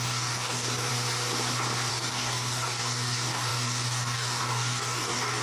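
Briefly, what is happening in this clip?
Automated assembly cell with vibratory bowl feeders running: a steady low electric buzz under a constant hiss, with faint light clicks of moving tooling.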